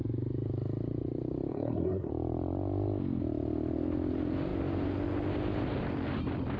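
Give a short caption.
A 125cc dirt bike's engine runs under riding, its revs rising and falling with the throttle.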